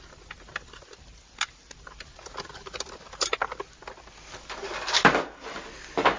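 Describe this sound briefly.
Screwdriver clicks and scrapes as screws are worked out of the metal chassis and front surround of a PDP-8/M minicomputer, with scattered handling knocks.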